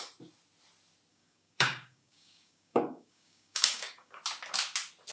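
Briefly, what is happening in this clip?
Glass storage jars with bamboo lids being handled and set down on a table: a few separate knocks of glass and wood.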